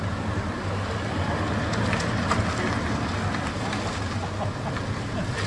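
Car towing a caravan driving slowly away across an asphalt lot: faint, steady engine and tyre noise mixed with outdoor air noise.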